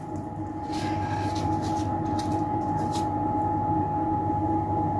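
Steady mechanical hum of a running kitchen appliance, with a constant high whine over a lower drone, getting a little louder about a second in. A few faint light clicks sound over it.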